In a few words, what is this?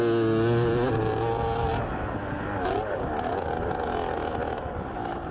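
dirt bike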